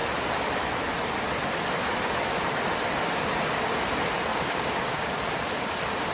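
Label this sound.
rain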